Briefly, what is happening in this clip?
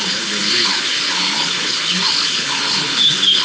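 Wild birds singing outdoors.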